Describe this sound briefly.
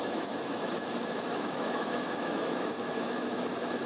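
Cabin noise of an Embraer 145 on final approach: the rear-mounted Rolls-Royce AE3007 turbofans whining steadily over a constant rush of airflow.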